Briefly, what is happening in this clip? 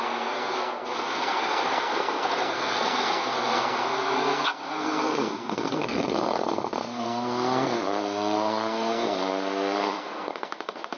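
Peugeot 208 Rally4 rally cars' turbocharged three-cylinder engines accelerating hard through the gears, the pitch climbing and dropping back with each upshift, in several passes. Between passes there are sharp pops and bangs typical of a rally car's exhaust backfiring on lift-off.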